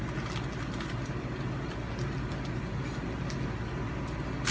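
Steady low background hum with faint scattered clicks, and one short sharp crackle near the end.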